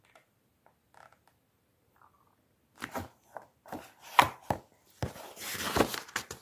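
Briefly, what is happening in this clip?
Pages of a paperback book being handled and turned: paper rustling in short bursts, mixed with sharp clicks and knocks.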